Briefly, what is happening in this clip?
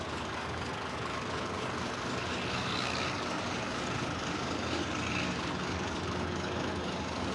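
A heavy truck's diesel engine idling, a steady low hum.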